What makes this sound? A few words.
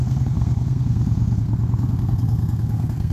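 motorcycle engine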